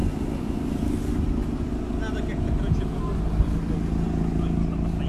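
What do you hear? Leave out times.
Mazda RX-8's supercharged rotary engine idling steadily while warm.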